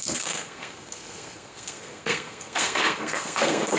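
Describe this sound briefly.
Paper rustling and crinkling, with clear sticky tape being handled and pressed down onto the paper and straw in scattered small clicks and crackles.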